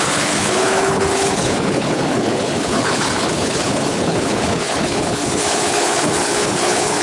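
Motorboat under way: a steady engine drone with water rushing along the hull and wind buffeting the microphone.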